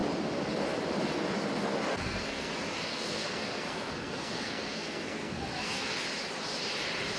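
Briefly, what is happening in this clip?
Aircraft engines running.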